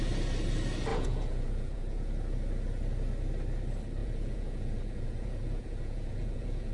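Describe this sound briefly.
Car carrier trailer's hydraulic deck system running as a floor section is moved from the control pendant.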